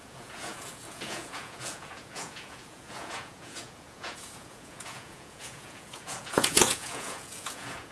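A cat scuffling and scratching at a carpeted cat-tree platform, with light scattered clicks and rustles. About six and a half seconds in comes a short, loud cluster of knocks and scrabbling as the cat drops down through a mesh net onto the base.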